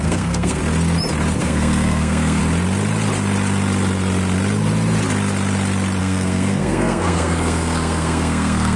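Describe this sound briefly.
Tractor engine running hard in reverse while pulling on a chain to uproot a walnut tree, its speed sagging and picking back up several times under the load.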